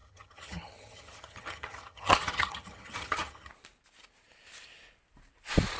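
Handling noise as a jammed battery pack is worked out of a plastic RC car chassis: scattered plastic clicks and knocks amid crinkling of newspaper and bubble wrap, with a sharp knock about one and a half seconds in and a heavier thud near the end.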